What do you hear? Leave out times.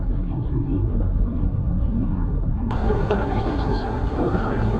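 Steady road and engine rumble inside a car cabin.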